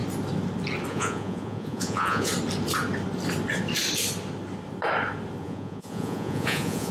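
Chef's knife cutting raw chicken breast into pieces on a plastic cutting board: a string of irregular knocks and wet cuts as the blade meets the board, the loudest just before five seconds in, over a steady background hum.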